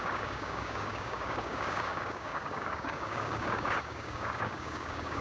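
Wind rushing over the microphone of a moving motorcycle, with the engine's steady low drone underneath. A brief louder swell comes about three and a half seconds in.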